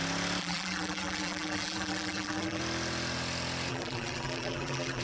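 SUV engine held at high revs, its pitch climbing slowly for about three seconds and then holding steady, with the hiss of wheels spinning as the SUV is driven up onto a sedan.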